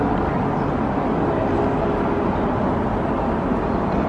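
Steady outdoor city background noise: a constant wash of distant road traffic with no distinct events.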